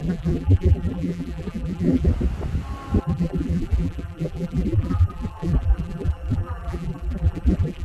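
An uneven low rumble of moving air buffeting the microphone, with a few faint short tones in the background.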